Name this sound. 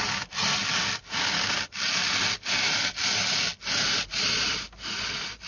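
hand saw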